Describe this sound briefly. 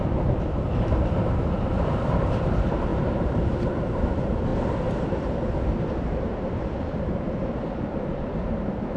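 Wind rushing over the microphone and a mountain bike's tyres rolling on asphalt.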